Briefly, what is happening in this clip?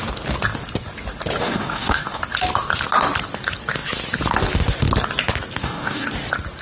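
Pit bull puppy eating dry kibble from a stainless steel bowl.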